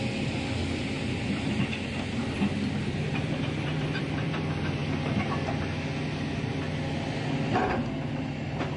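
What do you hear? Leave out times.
Tracked hydraulic excavator's diesel engine running steadily up close.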